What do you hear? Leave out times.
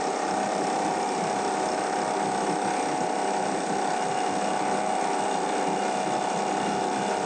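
TRAK DPM CNC bed mill face milling an aluminum block with a 1-inch end mill: a steady running and cutting tone as the table feeds the part under the spinning cutter.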